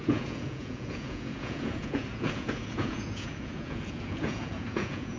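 Passenger carriages of a departing train rolling over rail joints and points, with irregular sharp wheel clacks over a steady rumble.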